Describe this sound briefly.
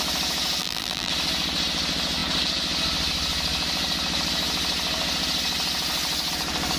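A stationary diesel engine runs steadily with a fast knocking chug, driving a large circular saw blade that rips lengthwise through a hard coconut-wood log. The blade cutting the wood adds a high, hissing whine over the engine.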